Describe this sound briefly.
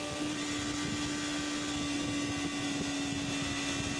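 2008 Yamaha FZ6's inline-four engine through an Arrow exhaust (cat-replacement tube and slip-ons), running at high revs under way. The revs climb.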